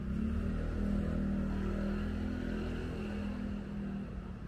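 A motor vehicle engine running close by, a steady hum that grows loudest about a second in and eases off near the end, as if passing.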